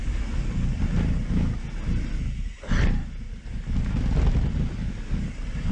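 Wind buffeting the microphone as a mountain bike rides down a dirt downhill trail, with a sharp knock about three seconds in.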